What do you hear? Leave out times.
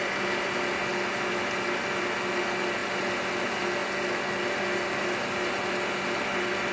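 Electric stand mixer running steadily at high speed, its motor giving a constant whine as the whisk beats eggs into a foamy sponge-cake batter.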